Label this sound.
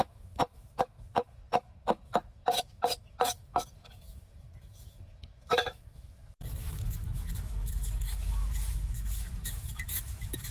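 cleaver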